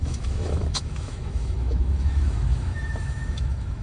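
Steady low rumble of a moving car heard from inside the cabin, with a single light click about a second in.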